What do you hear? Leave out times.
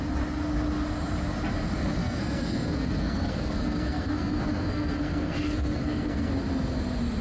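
Bombardier Flexity 2 electric tram running past close by on street track, growing louder as it arrives.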